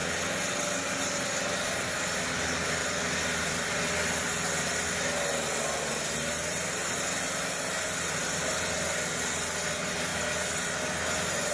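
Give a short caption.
Walk-behind concrete floor saw wet-cutting a concrete slab: its engine runs steadily under load while the blade grinds through the concrete, making a constant drone with a harsh cutting hiss over it.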